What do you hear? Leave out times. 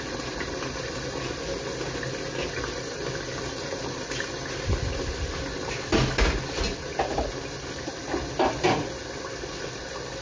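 Tomato stew boiling in a covered pan: a steady bubbling hiss.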